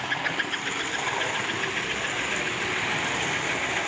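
Model train running along its track with a steady rolling rumble of motor and wheels. A rapid, even clicking is heard during the first couple of seconds.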